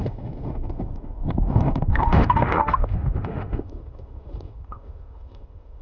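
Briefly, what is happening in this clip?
Muffled rushing and gurgling of river water heard through a camera held underwater.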